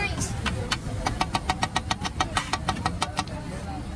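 Metal spatula striking a large flat iron griddle (tawa) in quick, even clacks, about seven a second for some two seconds from about a second in, as it chops and mixes a chickpea daal. Beneath it is a steady low rumble of traffic.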